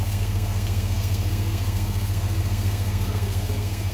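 A steady low hum, with the even hiss of pork and chicken sizzling on an electric griddle beneath it.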